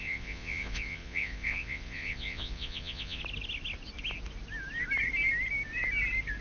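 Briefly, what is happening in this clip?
Songbirds singing in repeated phrases of fast trills and chirps, over a low steady rumble.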